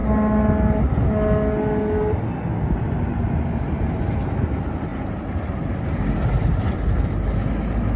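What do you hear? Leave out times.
Diesel engines of concrete mixer trucks running as they drive by.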